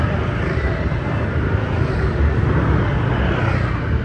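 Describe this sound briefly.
Motor scooters passing one after another on a busy street, their engines swelling and fading, over a steady low traffic rumble and voices.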